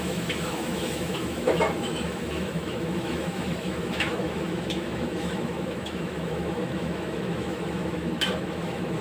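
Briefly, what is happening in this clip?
Steady rumble of a commercial gas range burner at high flame under a wok of chicken curry. A metal ladle clinks against the wok a few times.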